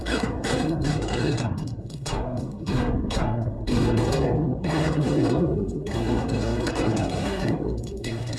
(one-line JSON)
{"title": "quarry, metal shed, Marušići, Croatia - void voices - stony chambers of exploitation - metal shed", "date": "2015-07-22 19:05:00", "description": "dry leaves, with sharp flat carved stone in hand, touching the walls and objects inside - metal thing and plastic chair ...", "latitude": "45.41", "longitude": "13.74", "altitude": "267", "timezone": "Europe/Zagreb"}